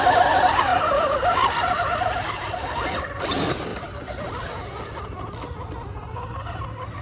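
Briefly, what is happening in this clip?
Electric drive motor and gears of an RC scale crawler truck whining, the pitch wavering up and down as it is throttled slowly over rocks, with a few sharp knocks on the stone.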